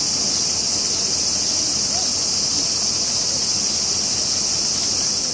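Cicadas droning in a steady, high-pitched chorus.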